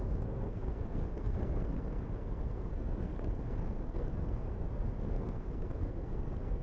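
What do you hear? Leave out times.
Wind buffeting the microphone on a BMW R1150GS motorcycle at road speed: a loud, steady low rumble, with the bike's boxer-twin engine and road noise underneath.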